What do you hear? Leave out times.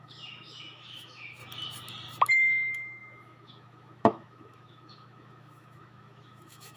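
Small metal nail tools worked on fingernails to clear softened nail polish: brief scraping.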